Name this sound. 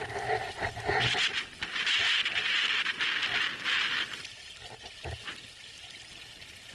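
water splash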